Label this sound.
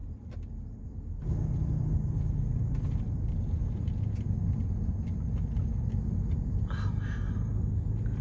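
car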